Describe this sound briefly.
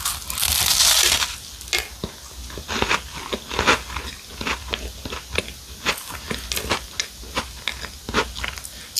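Close-miked biting and chewing of a chocolate cupcake topped with a Crown Sando sandwich biscuit: crisp crunches and crackles throughout.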